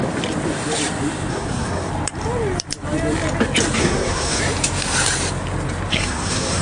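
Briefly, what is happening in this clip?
Plastic lug bolt covers being pulled off an alloy wheel with a removal tool, and the wheel tools being handled: scattered sharp clicks and knocks over steady handling noise.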